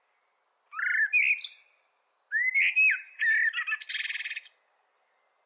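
Northern mockingbird singing two short phrases of sliding whistled notes, the second ending in a fast rattling trill.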